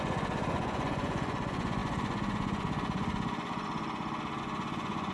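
Gasoline engine of a portable band sawmill running steadily.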